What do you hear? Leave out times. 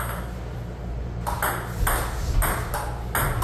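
Table tennis rally.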